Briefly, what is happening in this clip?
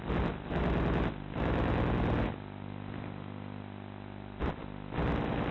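A 450-size quadcopter's electric motors and propellers whirring, recorded by its onboard camera.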